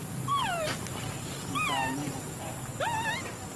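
Young macaque giving three faint, thin cries: the first two fall in pitch and the third rises and wavers.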